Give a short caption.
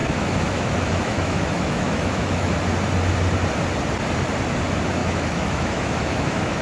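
Loud, steady rush of a river pouring over a rocky cascade.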